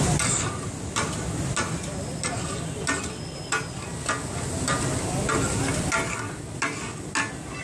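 Takka tak being made on a large round iron griddle: two steel spatula blades strike and chop the meat against the hot plate in a steady rhythm, about one and a half clanks a second, over the sizzle of the frying meat. Near the end the clanking stops and a louder rush of noise takes over.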